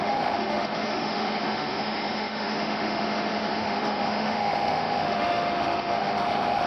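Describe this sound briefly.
John Deere LX176 lawn tractor engine running steadily under load, heard from the driver's seat while the tractor plows slush. The engine note holds level.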